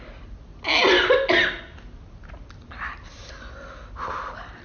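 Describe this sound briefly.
A woman coughing hard in two bouts.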